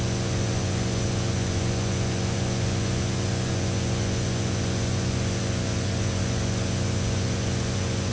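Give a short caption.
Steady electrical mains hum with its stack of overtones, a faint high whine and an even hiss, unchanging throughout: background noise on the soundtrack of a silent film transfer.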